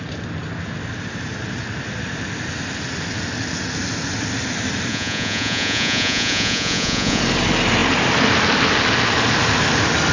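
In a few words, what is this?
car tyres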